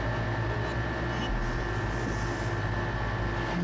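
Steady background hum and hiss that does not change, with several steady low tones under it. A short hummed 'hmm' from a voice comes near the end.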